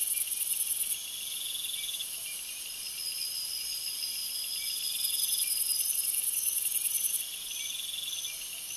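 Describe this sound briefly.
Night insect chorus: rapid, evenly pulsed chirping keeps on throughout, with a higher shrill layer that swells and drops away in long stretches.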